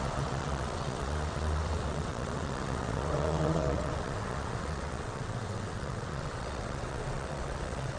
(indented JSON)
{
  "title": "remscheid: johann-sebastian-bach-straße - the city, the country & me: on the rooftop",
  "date": "2014-03-27 23:08:00",
  "description": "stormy night, mic on the rooftop\nthe city, the country & me: march 27, 2014",
  "latitude": "51.18",
  "longitude": "7.18",
  "altitude": "348",
  "timezone": "Europe/Berlin"
}